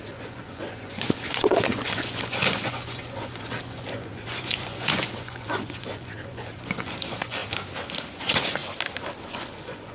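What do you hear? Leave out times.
A dog snuffling and scratching at a tegu lizard's burrow under a fallen branch, with scattered crackles from dry leaves and twigs.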